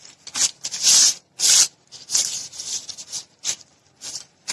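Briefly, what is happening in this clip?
Rustling, crinkling scrapes from a plastic glove, a bamboo sushi rolling mat and nori as a rice-filled seaweed roll is rolled and pressed by hand.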